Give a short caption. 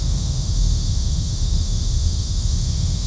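Steady car cabin noise: a low rumble with an even high hiss over it.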